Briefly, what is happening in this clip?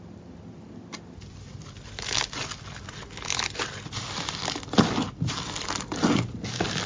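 Hands squeezing and pressing slime, making quick runs of small sticky crackling and popping clicks.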